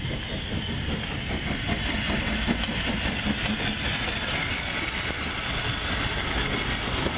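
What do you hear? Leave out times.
Small saddle-tank steam locomotive passing close by, hissing steam from its cylinders while its wheels and the open wagons behind it clatter over the rails.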